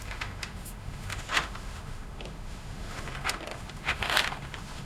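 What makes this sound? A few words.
paper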